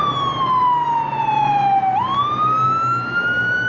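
Ambulance siren wailing loudly: one tone slides slowly down for about two seconds, then swoops back up and climbs slowly again.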